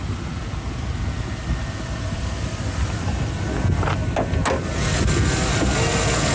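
Hood of a 2007 Chevy Avalanche being unlatched and raised, a short run of clicks and squeaks about four seconds in. A steady low running sound lies under it and grows a little louder once the hood is up, consistent with the truck's 5.3 L Vortec V8 idling.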